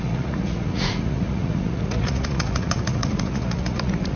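Computer mouse clicks and a quick run of keyboard key presses, about ten a second for a little over a second, over a low steady hum.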